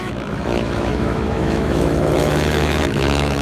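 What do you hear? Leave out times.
Several racing engines of ice-racing machines running hard, their pitch rising and falling as they accelerate, lift off and pass, with several overlapping. The sound breaks off sharply for a moment a few times.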